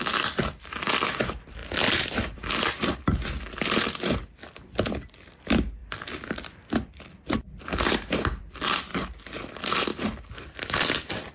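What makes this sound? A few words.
slime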